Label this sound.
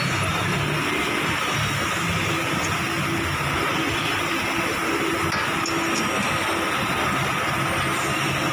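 vehicle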